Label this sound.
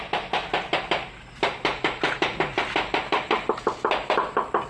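tile tapping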